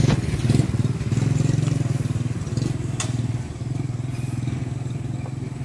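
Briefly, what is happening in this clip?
A small engine idling steadily, a low pulsing hum, with a few light knocks.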